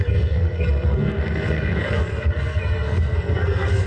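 Loud live-concert sound before the singing starts: a deep, steady rumble from the stage sound system with the crowd's voices shouting over it.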